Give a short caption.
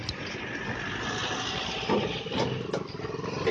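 Steel plates and a serving spoon clinking as poha is dished out.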